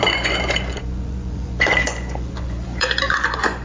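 Bar spoon stirring ice cubes in a rocks glass, the ice and metal clinking against the glass in a quick run for about the first second. It is followed by a single ringing clink about two seconds in and a short cluster of clinks near the end.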